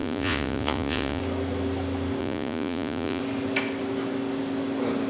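Steady machine hum holding two pitches, with a few brief soft clicks and rustles over it.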